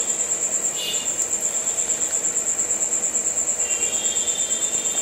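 A cricket chirping in a fast, even, high-pitched trill that never stops.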